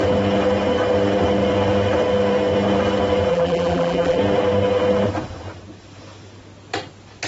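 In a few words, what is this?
washing machine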